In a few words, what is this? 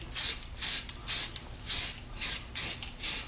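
spray can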